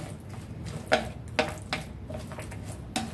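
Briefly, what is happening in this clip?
Wooden chopsticks stirring raw pig lung pieces with seasonings in a dish, with irregular clicks and taps of the chopsticks against the dish.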